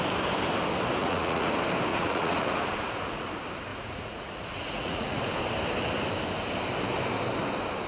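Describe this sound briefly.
Surf breaking on a sandy beach.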